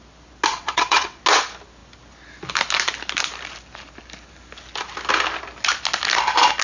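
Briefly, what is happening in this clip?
Sharp plastic clicks and clacks as a Nerf Longstrike blaster is handled.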